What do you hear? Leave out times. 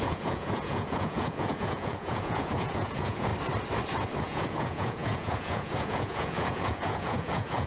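Jaw crusher running, its grooved jaw plates breaking rock as stones drop into the crushing chamber: a loud, steady, rapidly pulsing clatter and grind.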